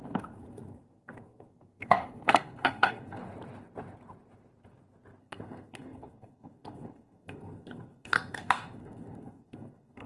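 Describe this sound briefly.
Dishes and cutlery clinking during a meal of clams and prawns.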